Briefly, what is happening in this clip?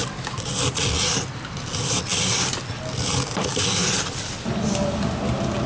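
Kitchen knife cutting a peeled onion on a wooden cutting board: a long run of quick slicing strokes, each ending in a light knock of the blade on the wood.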